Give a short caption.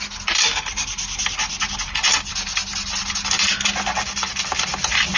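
Stampin' Blends alcohol marker's brush tip being stroked across a sheet of vellum: soft scratchy rubbing.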